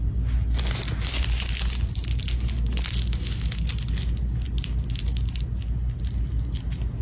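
Blind-bag packaging crinkling and tearing in dense crackles, busiest from about a half to four and a half seconds in and thinning out near the end, over a steady low hum.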